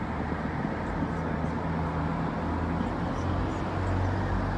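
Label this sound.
vehicle engine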